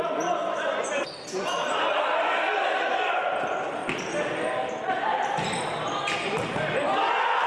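Live sound of a futsal match in a large sports hall: players' shouts and calls echo over the thuds of the ball being kicked and bouncing on the court. It cuts off suddenly at the end.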